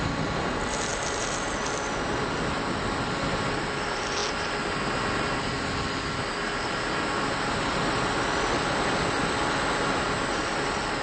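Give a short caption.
Steady, loud rush of airflow over the onboard camera of a Firstar 2000 RC motor glider in flight, with a few faint steady tones underneath.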